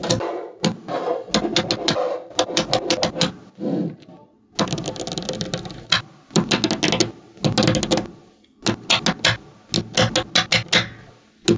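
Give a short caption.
Small magnetic balls clicking and snapping together in quick clusters of sharp clicks, with a softer rattle between them as the balls are pieced into a model.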